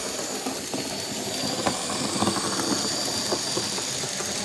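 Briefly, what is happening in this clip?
Märklin miniclub Z-scale model trains running on the layout: a steady small-motor whir with rattling wheels on the track.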